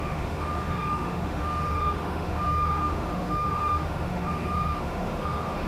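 Truck reversing alarm beeping, one beep about every second, each a steady single tone lasting about half a second, faint over a low engine rumble.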